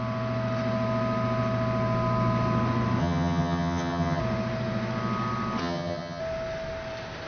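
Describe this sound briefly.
Honda VFR800 Interceptor V4 engine idling steadily through an Arrow slip-on exhaust, with a constant whine over the low idle hum.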